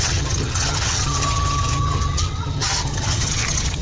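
Clear plastic bag crinkling and rustling as it is handled, in irregular bursts with a sharper crackle about three seconds in. A faint thin steady tone sounds briefly in the background about a second in.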